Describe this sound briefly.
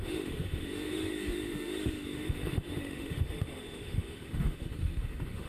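Enduro dirt bike engine being ridden hard on a rough trail, its pitch rising and falling constantly as the throttle is worked, with low knocks and buffeting from the ride.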